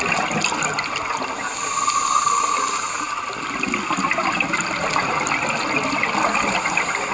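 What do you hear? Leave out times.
Scuba regulator breathing underwater.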